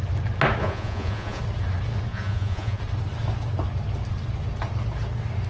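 Wooden spoon stirring ground meat in a frying pan, with one sharp knock about half a second in and several lighter clicks of the spoon against the pan, over a steady low hum.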